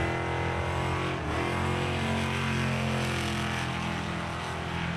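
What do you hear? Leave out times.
Drag racing cars' engines at the strip.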